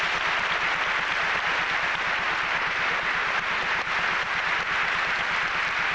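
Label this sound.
audience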